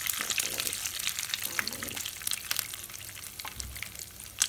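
Tempering for sambar sizzling in hot coconut oil: curry leaves, dried red chillies, mustard seeds and urad dal frying in a pan, with scattered crackles and pops. The sizzle gradually dies down.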